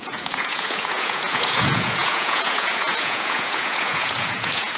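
Audience applauding, building up just after the start and fading out near the end.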